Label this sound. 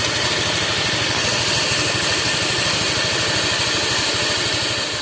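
motorcycle engine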